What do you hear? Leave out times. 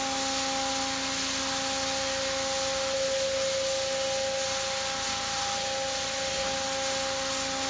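Autec Evolution soft-cloth car wash running: spinning cloth brushes swishing and rubbing over the car amid spraying water, over a steady motor hum.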